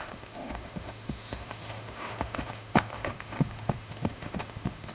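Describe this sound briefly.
Horse hooves striking dirt ground.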